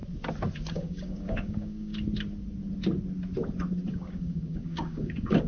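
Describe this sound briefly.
Scattered clicks and knocks from gear handled aboard a small fishing boat, over a steady low hum.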